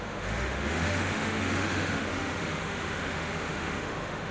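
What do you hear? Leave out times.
Diesel engine of a front-end loader running steadily at the foot of a large leaning oak.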